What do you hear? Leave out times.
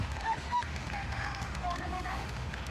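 Players' voices calling and shouting across an outdoor soccer field in short, scattered calls, over a steady low background hum.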